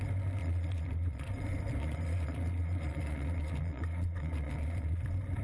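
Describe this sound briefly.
Road and wind noise of a bicycle ride on wet pavement, picked up through a seat-post-mounted GoPro Hero 2: a loud, steady low drone that never lets up.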